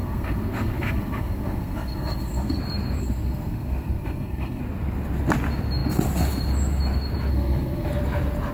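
Steady low outdoor rumble, with two sharp clicks about half a second apart a little past the middle.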